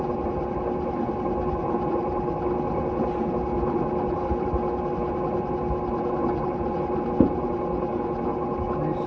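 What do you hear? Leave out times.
Drill press motor running with a steady hum while the bit is fed slowly through the hinge bracket to drill the pivot hole.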